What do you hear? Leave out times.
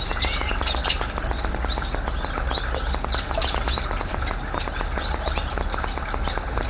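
Water trickling and splashing from bamboo fountain spouts into a clay bowl and a pool, a steady hiss, with many short bird chirps throughout.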